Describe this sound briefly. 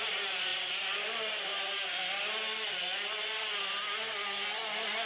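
Enduro motorcycle engines revving as the bikes ride up through woodland, their pitch wavering up and down with the throttle.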